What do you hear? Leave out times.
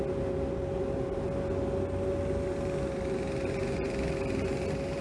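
Bobcat 337 mini excavator's diesel engine running steadily while the arm digs, swings and dumps dirt, heard from the operator's cab, with a constant high-pitched whine over the engine.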